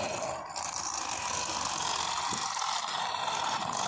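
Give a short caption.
Battery-powered toy car's small motor and plastic gears whirring and rattling as it runs along flexible plastic track.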